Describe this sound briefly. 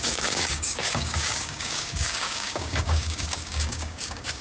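Protective plastic film being peeled off a new washing machine's lid, crackling and crinkling irregularly.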